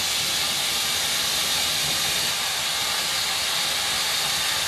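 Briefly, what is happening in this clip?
Weco Bugano Color Stars firework fountain burning: a soft sizzle during the pink-flame phase.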